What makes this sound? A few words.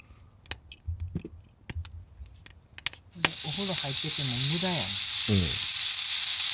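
sizzling meat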